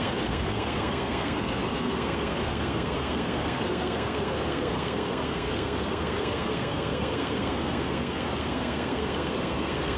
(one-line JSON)
{"title": "La Louvière, Belgium - Lift for boat", "date": "2018-08-15 11:50:00", "description": "This is a lift for boats. It's working only with water and nothing with engines. Here, it's a walk around the lift, from the bottom to the top, a small boat is ascending the canal. The boat is called Ninenix and have no IMO number. Very windy day, bad weather and curious span effects because lifts are moving very huge quantities of moving water.", "latitude": "50.49", "longitude": "4.18", "altitude": "106", "timezone": "GMT+1"}